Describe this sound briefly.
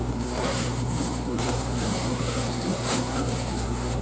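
Soft chewing and wet mouth sounds from eating, with a few faint clicks, over a steady low electrical hum.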